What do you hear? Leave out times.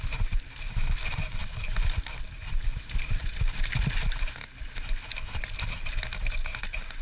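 Trek Slash full-suspension mountain bike descending a dirt trail: knobby tyres rolling over dirt and gravel, with the bike knocking and rattling over bumps over a constant low rumble.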